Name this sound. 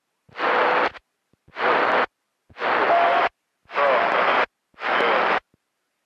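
CB radio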